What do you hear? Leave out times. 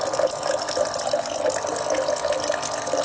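Electric bottled-water dispenser pump on a large water jug: a click.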